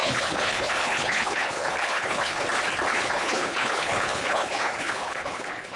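Audience applauding at the end of a reading, thinning out about four and a half seconds in and then cutting off abruptly near the end.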